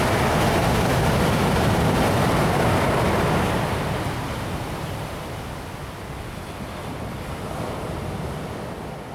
南迴公路南興, Dawu Township - the waves
Sound of the waves, birds sound
Zoom H2N MS+ XY
Taitung County, Taiwan, 24 April 2018